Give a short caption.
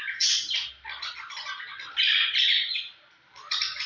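Budgerigars chattering in a run of harsh squawks and warbles.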